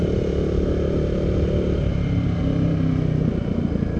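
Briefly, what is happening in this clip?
KTM Duke 390's single-cylinder engine running under way.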